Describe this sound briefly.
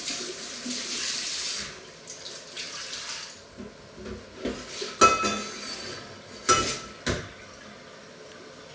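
Water running from a kitchen tap into a stainless-steel sink while dishes are washed by hand.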